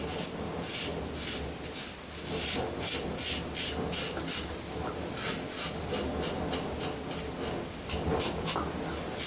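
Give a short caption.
RazoRock Black Hawk razor scraping through lathered stubble in runs of short, quick strokes, each pass a faint rasping scratch.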